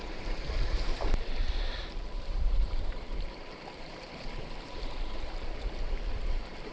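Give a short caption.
Sea water sloshing and splashing against the side of a boat, with a low rumble underneath.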